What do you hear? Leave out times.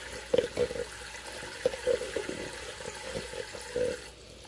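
Dishwashing in a stainless-steel sink of soapy water: a clear plastic cup is scrubbed with a mesh scrubber and sloshed in the suds by rubber-gloved hands, with splashes and light knocks.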